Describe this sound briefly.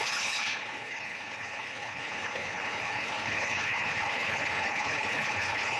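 Table saw's circular blade running steadily.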